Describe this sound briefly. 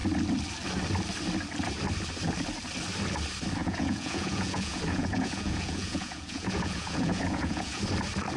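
Water splashing and rushing along a Hobie 16 catamaran's hull in choppy waves, with wind on the microphone.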